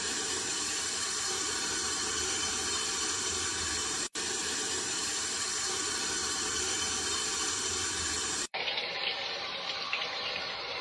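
Shower water running steadily, cut off sharply twice, about four and eight and a half seconds in; after the second break the hiss sounds duller.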